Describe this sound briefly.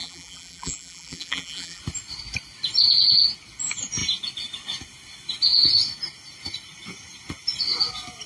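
Small songbirds chirping in short, high calls, played back from a television's bird video.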